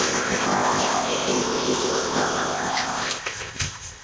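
Handheld butane torch flame hissing steadily as it is played over the surface of freshly poured wet acrylic paint. It cuts off about three seconds in.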